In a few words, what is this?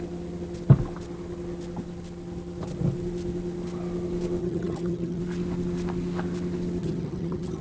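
engine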